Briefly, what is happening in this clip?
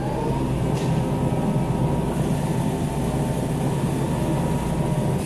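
Meat band saw cutting pork loins into chops.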